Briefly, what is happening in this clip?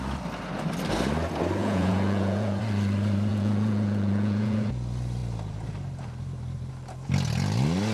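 Off-road rally cars driven hard on dirt tracks.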